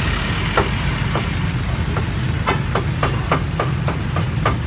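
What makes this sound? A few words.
cleaver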